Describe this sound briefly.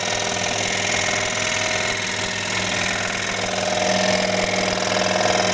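Scroll saw running with its blade cutting slowly through plywood: a steady motor hum under an even sawing noise.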